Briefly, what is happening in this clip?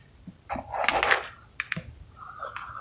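Mothballs crunching and crackling as fingers squeeze and crumble them in a plastic tub.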